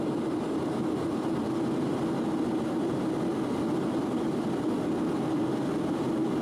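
Steady drone of an airplane in flight heard inside the cabin, with a strong low hum and no change in level.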